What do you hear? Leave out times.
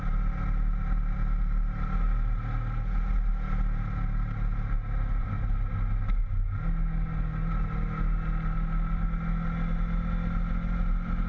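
Honda VFR800 V-Tec's V4 engine running under way, heard from on board the motorcycle over a steady rush of wind.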